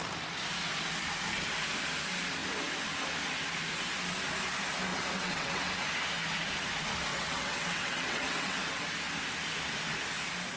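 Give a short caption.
OO gauge model diesel trains running around sectional track.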